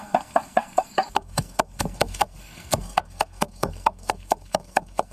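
Cleaver chopping peeled garlic cloves on a cutting board: a steady, even run of knocks, about four to five a second.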